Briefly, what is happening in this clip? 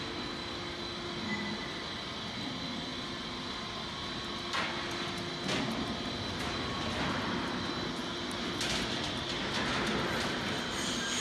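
Heavy-gauge purlin roll forming machine running, steel strip feeding through its chain-driven forming rollers.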